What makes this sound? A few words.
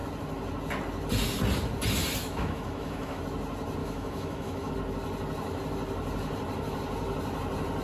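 crimping machine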